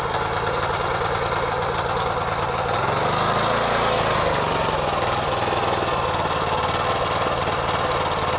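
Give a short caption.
Shibaura KS401 4 hp tiller's small engine, just recoil-started on choke, fires up and runs at a steady idle.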